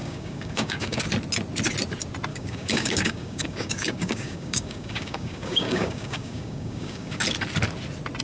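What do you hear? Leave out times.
Small steel parts and hand tools clinking and tapping on a steel base plate as they are picked up and set down. Scattered clicks.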